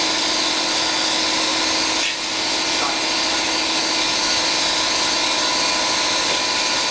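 A shop machine runs steadily with a hissing whir, dipping briefly about one and a half seconds in.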